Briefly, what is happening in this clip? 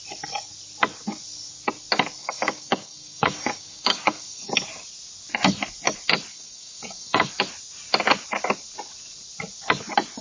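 Hand driver and bolts clicking and knocking against a hard plastic mirror housing as it is screwed onto a Sea-Doo Spark's plastic body, in irregular taps and clicks.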